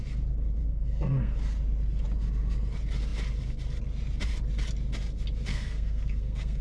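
A paper napkin crinkling and rustling in irregular short crackles as greasy hands are wiped, over a steady low hum inside a parked car. A brief voiced murmur comes about a second in.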